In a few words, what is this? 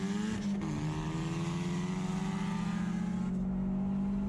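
car engine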